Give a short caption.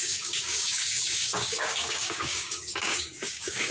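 Power tools and their cords being handled in a plastic tool case: steady rustling with many light clicks and knocks of metal and plastic.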